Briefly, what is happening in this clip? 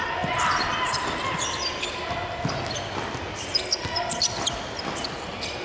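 Arena sound of a basketball game: a ball dribbling on a hardwood court amid crowd voices echoing in a large hall. The sound changes abruptly a few times, at edits between clips.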